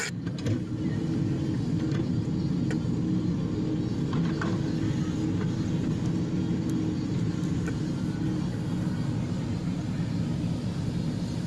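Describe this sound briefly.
JCB 3DX backhoe loader's diesel engine running steadily under load as the backhoe arm digs a trench.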